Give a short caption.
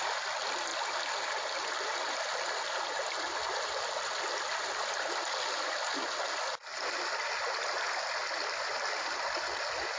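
Shallow stream running over rocks, a steady rush of water.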